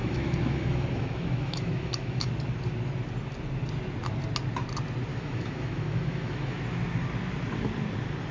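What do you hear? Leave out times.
Steady low background rumble.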